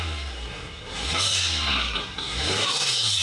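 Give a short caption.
Skoda Fabia engine revved in three quick blips.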